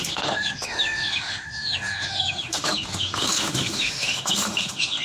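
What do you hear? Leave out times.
A group of young chicks peeping constantly in quick, high, falling chirps, with bursts of wing flapping and scrabbling as they hop up onto the wooden cage top. Several sharp knocks of wood and the cage latch come in between.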